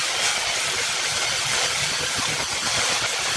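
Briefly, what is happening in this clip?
Electric angle grinder with a sanding disc running steadily against the wooden slats of a louvered door: a continuous high hiss of abrasive on wood.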